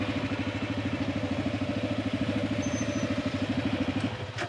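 Motorcycle engine running at low speed with a steady, even pulsing, its note dropping and softening about four seconds in as the throttle eases off.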